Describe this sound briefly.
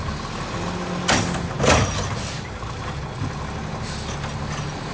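Natural-gas automated side-loader garbage trucks running, their arms lifting and tipping carts into the hopper. About half a dozen loud bangs and clatters as carts and trash hit the truck body.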